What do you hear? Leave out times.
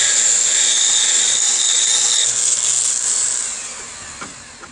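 Checkering cutter scoring lines into a wooden grip blank: a scratchy cutting noise that swells and eases with each pass, over a steady low hum.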